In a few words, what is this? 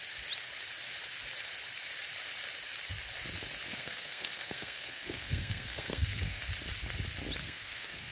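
frying pan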